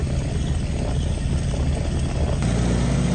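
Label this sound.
aircraft engine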